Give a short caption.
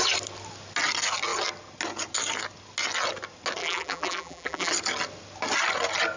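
A spoon stirring and scraping gravy in a skillet.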